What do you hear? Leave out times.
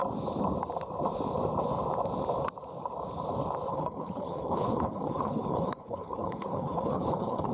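Steady rushing and rumbling of a cyclocross bike ridden at race pace over rough grass, with wind on the microphone and scattered sharp clicks and rattles from the bike.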